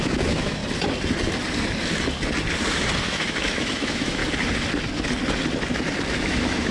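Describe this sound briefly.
Mountain bike rolling over dry fallen leaves and dirt singletrack: a steady crunch and crackle of tyres through the leaves, with constant small rattles from the bike and low wind rumble on the microphone.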